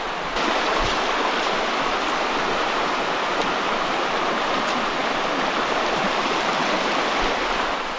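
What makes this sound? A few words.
creek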